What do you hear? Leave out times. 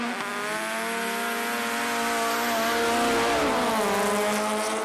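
Drag-racing car engines revving hard and accelerating. The pitch climbs through each gear and drops at the shifts, with some tyre squeal.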